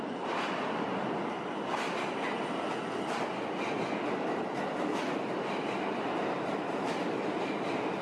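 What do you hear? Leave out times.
R160 New York subway train running into the station past the platform: a loud, steady rumble of steel wheels on rail.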